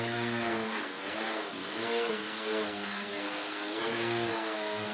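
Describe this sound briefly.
Turnigy 2204-14T brushless outrunner motor and propeller of a small foam 3D RC plane whining as it hangs in a prop hover. The pitch rises and falls constantly as the throttle is worked to hold the hover.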